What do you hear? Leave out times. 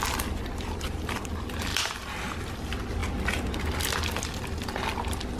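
Hands raking and scooping through a tub of small foam beads and clay candy charms: an irregular rattling, crackling clatter of small pieces, with a few louder scoops.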